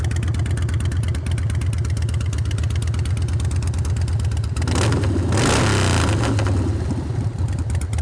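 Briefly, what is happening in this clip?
2006 Harley-Davidson Fat Boy's Twin Cam 88B V-twin idling steadily just after start-up.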